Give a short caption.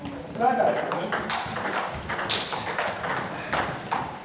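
Celluloid table tennis balls clicking irregularly off tables and bats, with many short knocks throughout, amid players' voices in a hall.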